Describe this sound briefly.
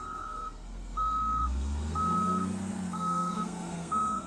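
Caterpillar 950H wheel loader's diesel engine running and revving up and down as the machine works.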